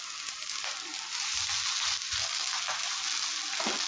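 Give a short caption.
Chicken and potato patties sizzling in a little oil on a hot tawa griddle, a steady hiss with crackling spatter.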